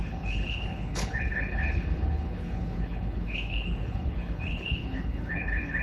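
Short bird-like chirps repeating in a regular cycle: two high chirps, then a quick run of three lower notes, with the cycle coming round again about halfway through. Beneath them is a steady low rumble.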